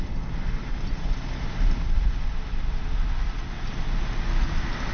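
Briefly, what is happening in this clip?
Claas Xerion 12.650 track tractor's diesel engine running steadily under load while it pulls a Kelly chain disc harrow.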